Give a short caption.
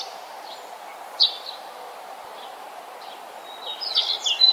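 Songbirds singing.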